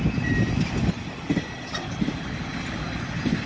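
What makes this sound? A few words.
train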